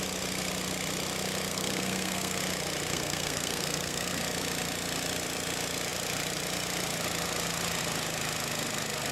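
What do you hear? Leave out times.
Modified riding lawn mower engine running steadily under load, holding an even pitch as it drags a weight-transfer pulling sled.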